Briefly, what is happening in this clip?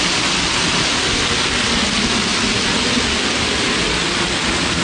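Grotto Falls, a waterfall, pouring onto rock close by: a loud, steady rush of falling water with no breaks.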